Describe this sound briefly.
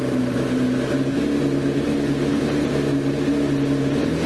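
Honda CBR1000RR inline-four motorcycle engine running steadily just after starting, its race tune stripped of sensors and emissions gear.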